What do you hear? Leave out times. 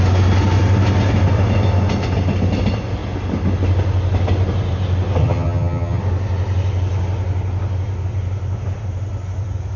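Diesel locomotive hauling a Mugunghwa-ho passenger train while working hard up a grade.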